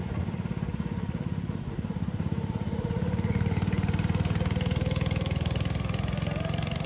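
Small go-kart engines buzzing on the track, one kart growing louder from about three seconds in as it passes close, then fading away.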